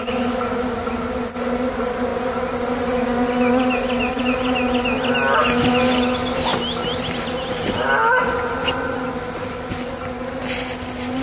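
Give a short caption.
Swarm of mosquitoes whining around the microphone, a steady multi-pitched hum. Birds call over it.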